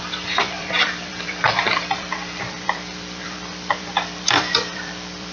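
Soft scattered ticks and paper rustles from handling a cardstock signature and cardboard cover while sewing them with needle and thread, with the sharpest pair of clicks about four and a half seconds in.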